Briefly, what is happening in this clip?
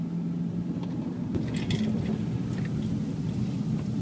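Steady low rumble of road and engine noise inside a moving car.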